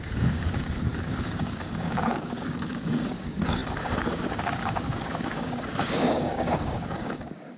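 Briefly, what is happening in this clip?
Mountain bike ridden fast down a dirt trail: tyres on dirt, the bike rattling, and wind buffeting the action-camera microphone, with several sharp knocks from bumps.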